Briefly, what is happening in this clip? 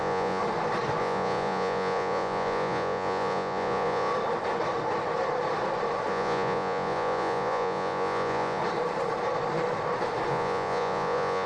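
Inside a Kobe Electric Railway commuter train running between stations: the steady rumble of wheels on rail.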